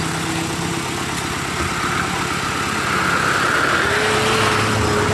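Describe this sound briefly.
Road traffic: a steady engine hum throughout.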